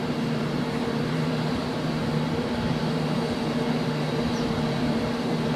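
Steady mechanical hum of the large transport ship Osumi's machinery as she sails past, a few low steady tones over an even rushing noise.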